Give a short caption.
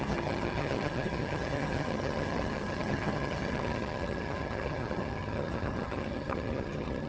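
Electric off-road motorbike's motor whining as it is ridden, its pitch rising and falling several times with speed, over a steady low rumble from the rough trail.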